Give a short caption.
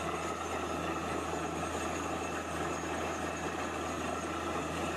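Truck-mounted borewell drilling rig running loud and steady while it drills, with muddy water and rock cuttings spraying out of the borehole around the drill pipe.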